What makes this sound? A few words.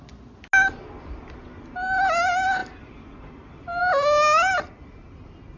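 cat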